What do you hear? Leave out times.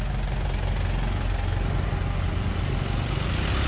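Bajaj Pulsar NS125's single-cylinder engine running as the motorcycle rides over a freshly metalled, loose-stone road, a steady low rumble with road and wind noise.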